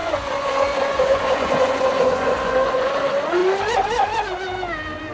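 Radio-controlled offshore racing boat running flat out across the water, its motor giving a high, steady whine. The pitch wavers and climbs briefly about four seconds in, then the sound fades as the boat pulls away near the end.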